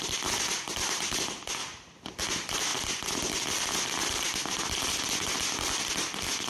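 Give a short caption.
Strings of firecrackers going off on a street: a dense, rapid, continuous crackle of bangs.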